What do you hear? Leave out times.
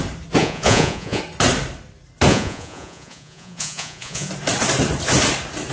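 Old ceiling boards being pried and torn down from wooden joists.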